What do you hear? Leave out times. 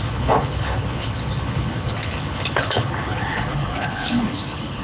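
Hand tools clicking and clinking on the metal of a power steering gearbox as pliers and a screwdriver work at it: many short, irregular metallic clicks.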